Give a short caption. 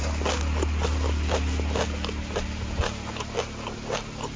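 Close-miked chewing and crunching of spicy chicken feet, a steady run of small wet clicks and crackles with a few louder cracks.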